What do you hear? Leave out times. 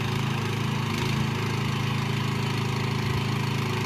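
Small 420cc single-cylinder gasoline engine of a mini excavator running steadily while the hydraulics work the boom and arm.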